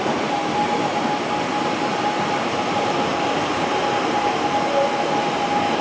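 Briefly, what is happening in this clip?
Train running at speed: a steady rushing rumble with a steady whine.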